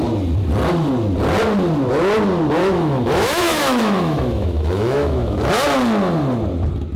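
Kawasaki ZX-6R 636 inline-four engine revved on the stand, blipped sharply about seven or eight times, each rev rising and dropping straight back. It is fitted with a Sprint air filter and Brisk spark plugs.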